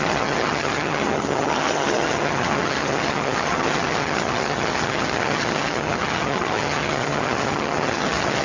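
Royal Navy Sea King search-and-rescue helicopter hovering low and close, its rotor and engines making a loud, steady rush, with rotor downwash buffeting the microphone. A louder surge of wind about two seconds in.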